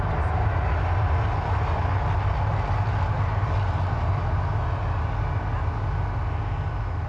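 Mirage volcano attraction erupting: a loud, deep, steady rumble that slowly fades near the end as the eruption dies down.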